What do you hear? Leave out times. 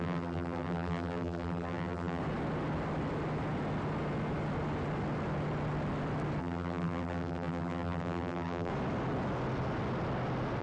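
Electric motor and folding propeller of an RC powered glider running under power, heard through the onboard camera's microphone as a steady low hum buried in loud wind rush.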